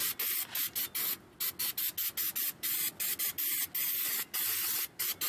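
Aerosol can of brake cleaner spraying a rear brake caliper bracket and rotor in many short spurts, about two or three a second, some held a little longer.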